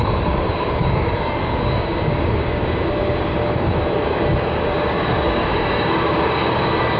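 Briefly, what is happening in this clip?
GE CF6-80E1 turbofan of an Airbus A330-300 running at taxi power: a steady jet rush with a high fan whine and a few steady lower tones.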